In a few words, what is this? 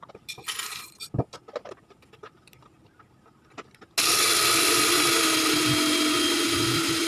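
coffee grinder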